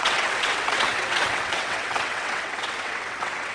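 Congregation applauding: many hands clapping together, fairly faint, dying away near the end.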